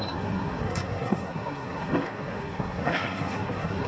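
Norfolk Southern GP40-2's V16 diesel engine running as the train goes by: a steady low drone of engine and rolling noise, with a few sharp clicks along the way.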